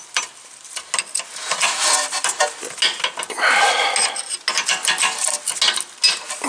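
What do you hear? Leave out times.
Steel wrenches clinking and clicking against the rear brake caliper and its lower bolt on a 2014 Toyota Corolla S as the bolt is loosened. A 17 mm wrench holds the slide pin still while the bolt is turned. Irregular metallic clicks sound throughout.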